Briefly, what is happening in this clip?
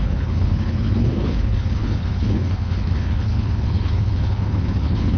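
Side-by-side UTV engine running steadily and revving up a few times while crawling over rough ground, with occasional clatter and knocks.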